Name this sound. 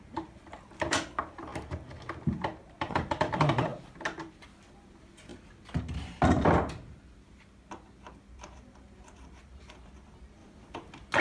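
jigsaw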